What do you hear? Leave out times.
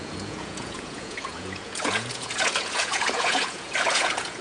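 Shallow water trickling, broken by irregular splashes and sloshes.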